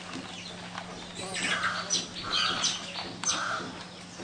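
Birds calling in a run of short chirps through the middle, with a couple of sharp clicks among them.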